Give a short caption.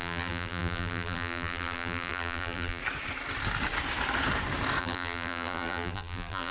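Wind buffeting a GoPro's microphone during a mountain-bike ride down a trail, mixed with the steady rumble and rattle of the bike's tyres and frame over rough ground.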